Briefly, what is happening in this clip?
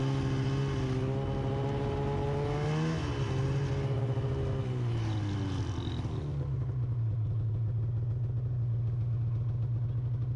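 Mountain snowmobile engine running at a steady speed while towing a snow tube.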